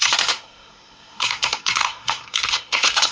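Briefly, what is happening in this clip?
Mechanical keyboard typing in quick runs of keystrokes, broken by short pauses between runs.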